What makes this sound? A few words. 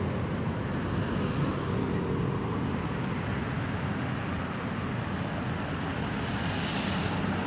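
road traffic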